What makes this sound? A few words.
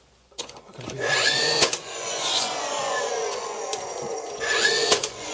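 nail gun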